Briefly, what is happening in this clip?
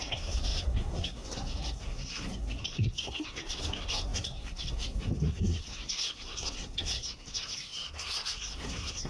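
A flock of zebra finches calling non-stop, many short high call notes overlapping in a constant chatter, with a few soft low thumps.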